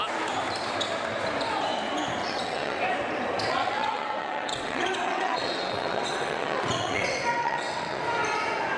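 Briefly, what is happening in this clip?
Live game sound in a gym: a basketball bouncing on a hardwood court, with repeated short knocks through the whole stretch, over indistinct voices of players and spectators echoing in the hall.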